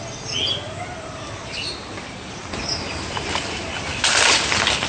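A long bamboo pole knocking hog plums from the tree: a loud rustle of shaken leaves and branches for about half a second, about four seconds in. Faint bird chirps come before it.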